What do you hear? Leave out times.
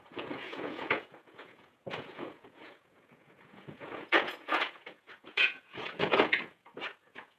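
Irregular handling noises: rustling, knocks and clatters of parts and tools being moved.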